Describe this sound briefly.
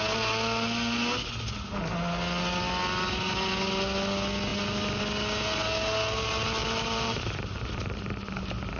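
Mazda FD3S RX-7 race car's twin-rotor rotary engine heard from inside the cabin under hard acceleration, the revs climbing in long sweeps and dropping sharply at each upshift.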